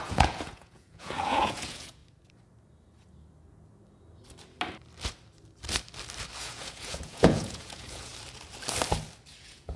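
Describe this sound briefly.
Packaging being unwrapped: a cardboard box opened, paper crinkling and plastic film rustling and tearing, with irregular thunks as the box and speaker are handled.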